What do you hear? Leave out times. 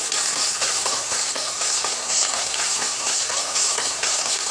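Stuart model beam engine running on live steam from its gas-fired boiler: a steady hiss with a dense, fast patter of light clicks.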